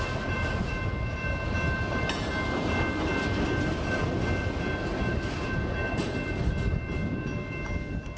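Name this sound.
freight train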